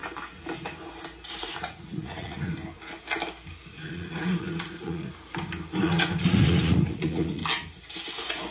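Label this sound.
tiger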